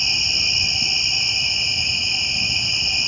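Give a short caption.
Crickets chirring steadily at night, a chorus of several high-pitched layers.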